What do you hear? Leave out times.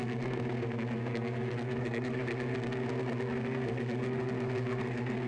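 Hexacopter's six brushless motors and 10-inch propellers buzzing loudly and steadily in flight, heard close up from on board, the pitch holding almost level.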